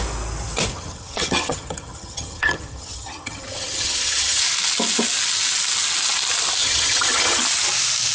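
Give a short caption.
Meal preparation: scattered knocks and taps of utensils on a board and dishes.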